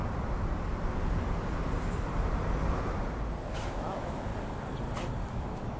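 Street traffic noise: a steady low rumble of passing vehicles.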